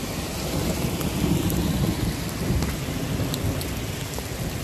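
Heavy rain pouring down on pavement, a steady hiss of falling water, with a low rumble underneath.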